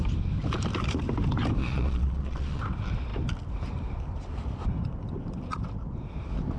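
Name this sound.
handling noise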